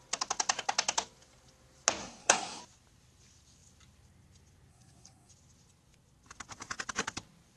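Two runs of rapid metallic clicking, one at the start and one near the end, and two sharp metallic knocks with a short ring about two seconds in. These are hand tools working on the loader lift cylinder's lower pivot pin as the rod end is refitted.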